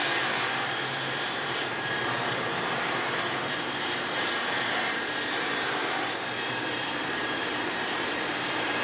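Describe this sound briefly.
Bench buffing machine running, its cloth buffing wheel spinning against a Damascus steel knife blade.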